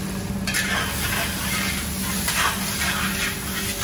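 Chopped onions sizzling in hot oil in a bronze uruli as they are tipped in, the sizzle jumping up sharply about a second in, the onions starting on a high flame. Then a metal spatula scrapes and stirs them in the pot several times, over a steady low hum.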